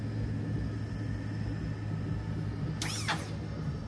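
A vehicle engine idling, a steady low hum, with one brief sharp sound about three seconds in.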